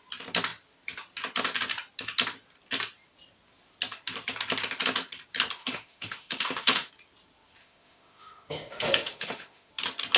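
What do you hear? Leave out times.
Computer keyboard typing.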